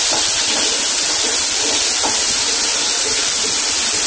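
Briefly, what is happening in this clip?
Cumin and green chilli paste sizzling steadily in hot mustard oil in a frying pan, stirred with a wooden spatula. The paste is fried through and ready for the fish to go in.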